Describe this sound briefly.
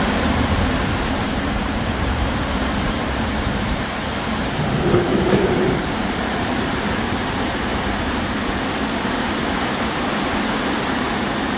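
Heavy rain pouring steadily on a corrugated metal roof and the ground around it in a strong storm, a loud, even rush that swells a little now and then.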